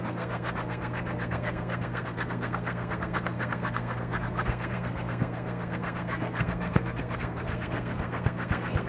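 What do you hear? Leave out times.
A utility knife blade scraped in quick short strokes across a cloth mouse pad, rasping off built-up grime.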